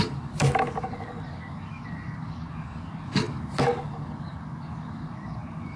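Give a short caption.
Recurve bow shots at a foam target boss.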